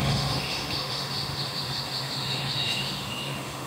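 A bird calling a rapid run of repeated high chirps, about five a second, for the first two seconds, then a fainter thin note, over a steady low hum.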